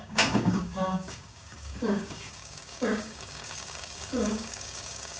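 A sharp click about half a second in as the air fryer drawer is pulled open, then hot chilli cheese nuggets sizzling quietly and steadily in the basket. A few short, low vocal sounds from a man come over it.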